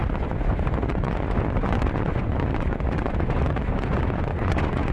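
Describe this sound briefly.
Wind buffeting the microphone in a moving car, over a steady rumble of tyres on the road.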